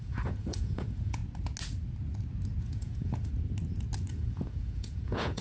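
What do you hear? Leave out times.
Wood campfire burning, with scattered crackles and pops.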